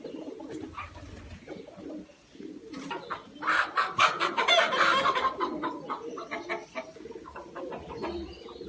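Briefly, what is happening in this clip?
Pouter pigeons cooing, a low wavering coo that runs on throughout.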